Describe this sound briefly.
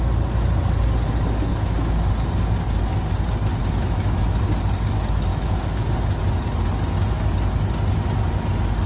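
Generator engine running steadily with a low, even hum.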